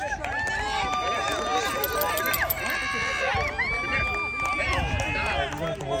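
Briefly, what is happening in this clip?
Spectators and players shouting and cheering over one another during a youth flag football play.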